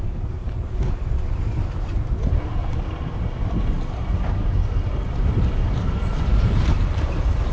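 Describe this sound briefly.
Steady low rumble of travel over brick paving with wind on the microphone.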